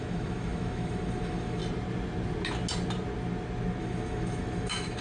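A few light clinks of a spoon against a small metal bowl, about one and a half, two and a half and four and a half seconds in, over a steady kitchen hum with a faint constant whine.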